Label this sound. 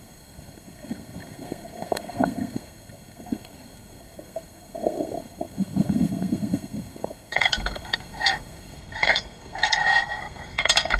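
underwater freediving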